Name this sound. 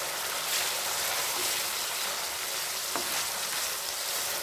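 frying food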